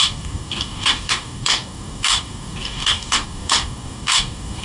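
A 35mm SLR camera's mechanism being worked by hand, giving about ten sharp mechanical clicks at uneven spacing, some in quick pairs.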